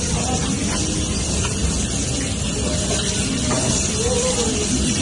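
Wood fire burning under an aluminium pot of heating water: a steady hiss and low rumble with a few faint crackles.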